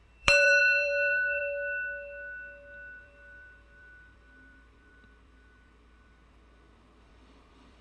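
A small brass singing bowl struck once with a wooden striker, a little under half a second in. It rings with a low tone that wavers about twice a second under several higher overtones, dying away over a few seconds while one high overtone lingers faintly.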